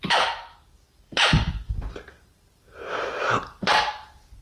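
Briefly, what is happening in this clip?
A man coughing in about four sharp single coughs spread out, with smaller throat-clearing sounds between them, from the smoke of a water-bong hit.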